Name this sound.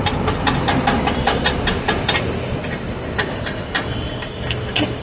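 welding electrode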